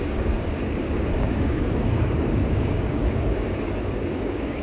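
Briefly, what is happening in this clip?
Distant aircraft engine noise at an air base.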